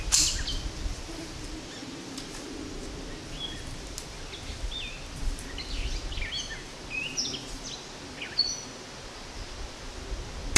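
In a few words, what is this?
rifle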